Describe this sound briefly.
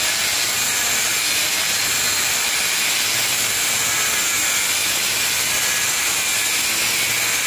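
Angle grinder with a thin cut-off disc running steadily and cutting into hardened truck spring steel, a continuous high-pitched whine over a grinding hiss.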